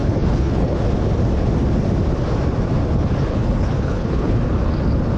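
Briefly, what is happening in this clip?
Steady road and engine noise of a moving vehicle, with wind rumbling on the microphone.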